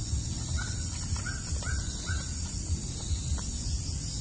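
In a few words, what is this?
bird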